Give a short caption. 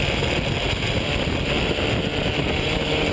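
Onboard sound of an open-wheel vintage race car's engine under hard acceleration.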